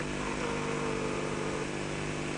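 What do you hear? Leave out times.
Steady low hum with its overtones, over which a faint whine rises and falls now and then.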